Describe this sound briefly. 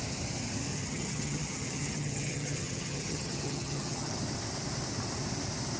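Water pouring through a wooden dam spillway and crashing into the pool below: a steady, loud rush with a deep rumble underneath.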